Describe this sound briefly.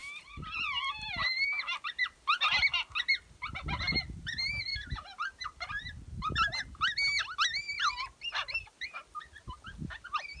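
Chorus of coyote yips and howls: many high, wavering calls overlap.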